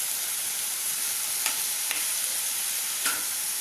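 Spinach leaves frying and sizzling in a metal kadai as they are stirred with a spatula, with a few light clicks of the spatula against the pan.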